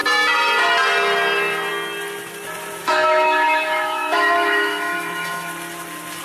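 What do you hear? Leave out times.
A ring of five church bells tuned in E-flat major, mostly cast by Pruneri of Grosio, swung full-circle on their wheels and struck one after another in traditional scale patterns. Each stroke rings on and overlaps the next.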